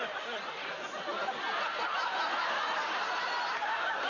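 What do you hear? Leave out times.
Studio audience laughing, many voices overlapping without a break.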